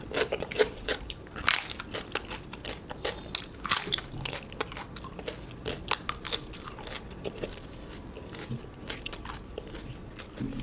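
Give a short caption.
A person eating close to the microphone.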